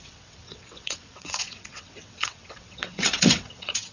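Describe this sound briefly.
Close-up chewing of pizza crust: wet mouth clicks and light crunching in short irregular bursts.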